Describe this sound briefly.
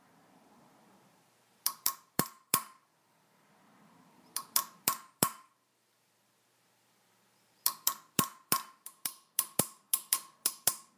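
Small hammer tapping a chasing tool against a hammered metal vase on a steel stake, making sharp ringing metallic taps.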